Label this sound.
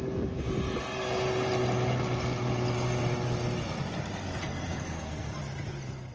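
snowmobile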